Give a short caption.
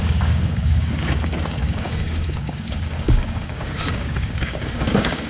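Scott Gambler 720 downhill mountain bike rolling down a dirt singletrack: a steady low rumble from the tyres, with the rear freehub ticking fast while coasting.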